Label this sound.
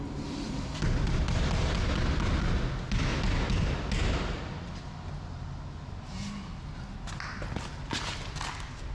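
screw gun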